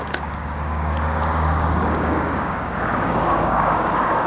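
Small stream running with a steady rushing noise, with the low hum of a distant engine for the first couple of seconds and one sharp click just after the start.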